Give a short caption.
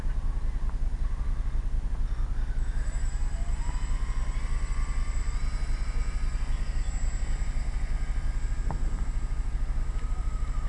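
Motor of a small radio-controlled foam autogiro whining thinly.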